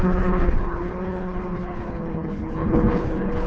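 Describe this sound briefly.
Snowmobile engine running at speed, heard from the rider's helmet, holding a steady pitch.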